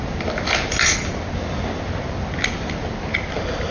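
Small hard clicks of a BMW Navigator V satnav being pushed and locked into its handlebar cradle: two sharp clicks close together about a second in, then a few fainter ticks.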